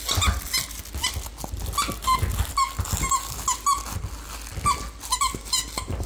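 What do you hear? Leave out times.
Plush squeaky dog toy squeaking over and over as a dachshund chews it.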